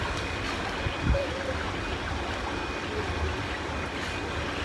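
Steady background noise, a low rumble under an even hiss, with one short low thump a little over a second in.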